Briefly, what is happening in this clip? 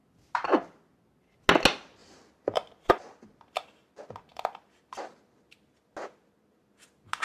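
Kitchen knife slicing through packed kinetic sand: gritty, crunching scrapes with each cut, among scattered sharp clicks.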